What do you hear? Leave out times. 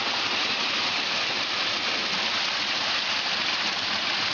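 Steady rush of stream water running over and between boulders, an even hiss that does not change.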